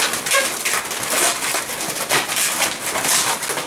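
Latex modelling balloons squeaking as they are twisted and rubbed by hand, in a run of short, irregular squeaks and rubs.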